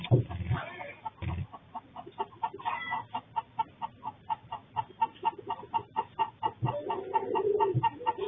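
Chickens clucking: a steady run of short clucks, about three or four a second, with a lower, drawn-out call joining in near the end.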